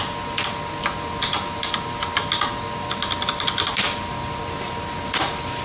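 Typing on a computer keyboard: a quick run of key clicks for about four seconds, then a louder single press about four seconds in and another about a second and a half later, over a steady faint electrical hum.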